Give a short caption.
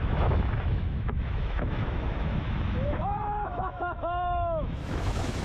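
Wind buffeting a small action-camera microphone and water rushing and spraying as wakeboards carve across the lake, in a loud, steady wash of noise that changes sharply at shot cuts. A few short yells rise and fall over it.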